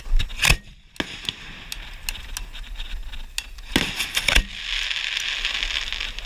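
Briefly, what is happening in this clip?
Aerial fireworks launching and bursting in a long, irregular run of sharp bangs.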